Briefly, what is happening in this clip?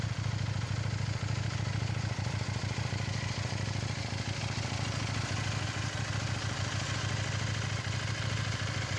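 KTM 790 Duke's parallel-twin engine idling steadily in neutral.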